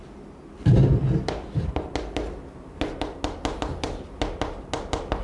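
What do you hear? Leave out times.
Chalk writing on a blackboard: a quick, irregular run of taps and short strokes.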